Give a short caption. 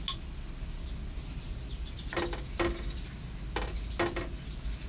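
Oil being brushed into the cups of a metal bandros pancake mold: irregular light clicks and taps of the brush against the pan over a low steady hum.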